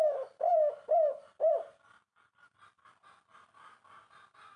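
Spotted dove cooing in its 'kuk 3' style: a longer coo opens the phrase and three short, evenly spaced 'kuk' notes close it, all ending about one and a half seconds in. Faint higher twittering follows.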